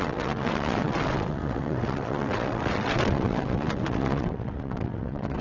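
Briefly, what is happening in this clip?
Strong, gusty wind buffeting the microphone, with the engine noise of a jet airliner on its landing approach underneath.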